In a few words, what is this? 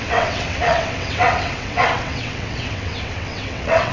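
animal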